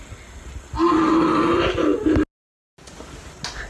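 A child's voice making a drawn-out, wordless growl lasting about a second and a half, cut off abruptly by a half-second of dead silence.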